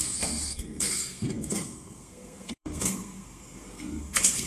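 Automatic rotary-table ultrasonic plastic welder cycling through ABS bottle caps: repeated short hisses of air from its pneumatic actuators, mixed with mechanical clunks as the table and arms move, about one or two a second.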